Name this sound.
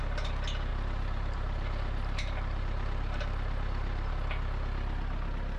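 tractor engine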